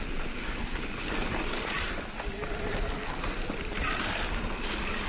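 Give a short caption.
Wind buffeting the action camera's microphone on a mountain-bike descent, a loud steady rumble mixed with tyre and trail noise, with a few rougher, louder patches.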